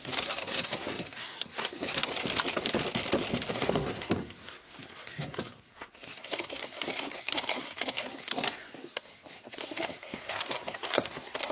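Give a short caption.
Stiff black polyethylene well pipe being forced and worked onto a submersible pump's brass barbed adapter.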